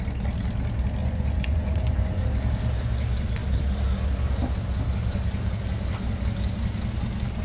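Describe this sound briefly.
Classic car engines idling close by with a steady low rumble.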